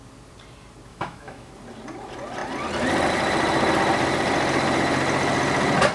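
Electric sewing machine at rest for a couple of seconds with one click, then starting up about two seconds in, speeding up and stitching steadily for about three seconds. It stops near the end with two sharp clicks.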